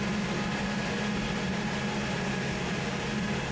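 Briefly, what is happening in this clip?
80-inch bug vacuum running: a steady machine hum with an even rushing-air noise from its suction.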